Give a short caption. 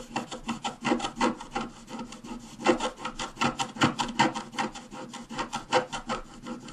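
Pointed wooden stylus scratching the black coating off a scratch-art card in quick, short, repeated strokes.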